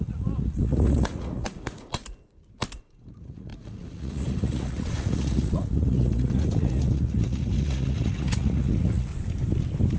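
A quick volley of shotgun shots, about five in a second and a half, fired at ducks flying in. One more shot comes near the end. Wind and handling rumble on the microphone fill the rest.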